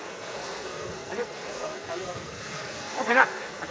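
A steady hiss of background noise with men's voices over it, one calling out loudly about three seconds in.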